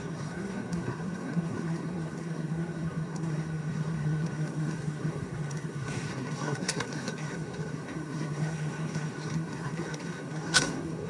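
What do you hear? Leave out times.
Car cabin noise while driving: a steady low engine and tyre hum with road noise.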